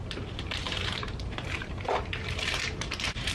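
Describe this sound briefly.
Plastic snack wrappers crinkling and rustling as packets are handled in a cardboard box and one is picked out.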